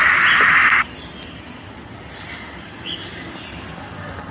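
Dense chorus of birds chattering, cutting off abruptly about half a second in, followed by a faint background hiss.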